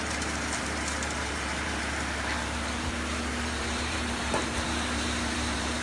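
A truck's diesel engine runs steadily, driving the boom conveyor that delivers gravel, with an even rush of falling stone over it. One sharp knock comes about four seconds in.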